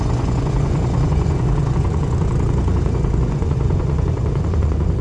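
Small 125cc motorbike engine running steadily at low speed under load, carrying two riders up a steep loose-gravel climb, with a fast, even firing pulse.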